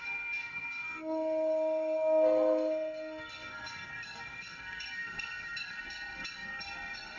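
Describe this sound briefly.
MBTA commuter train horn.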